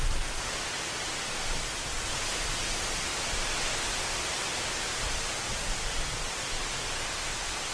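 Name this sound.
ambient noise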